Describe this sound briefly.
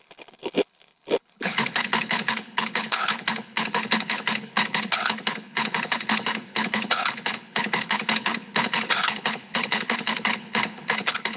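Electromechanical pinball machine's relays and switches clattering in a rapid, continuous run of clicks.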